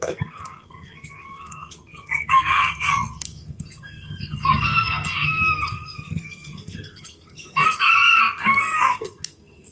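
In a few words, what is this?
rooster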